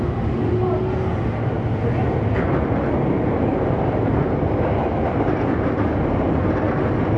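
Toei 10-300 series electric train heard from inside the passenger car while running between stations in a subway tunnel: a steady rumble of wheels on rails with some clickety-clack from the rail joints.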